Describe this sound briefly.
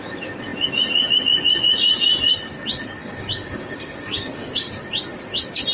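Insects keep up a steady high drone while birds chirp now and then.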